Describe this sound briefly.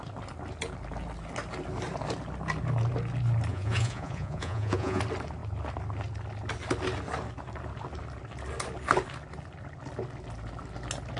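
Pork broth boiling hard in an aluminium pot, with a steady bubbling, while a metal utensil stirs the meat and clinks sharply against the pot now and then.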